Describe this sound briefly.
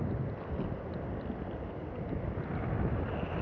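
Wind buffeting an action camera's microphone while skating, over the steady rumble of inline skate wheels rolling on asphalt.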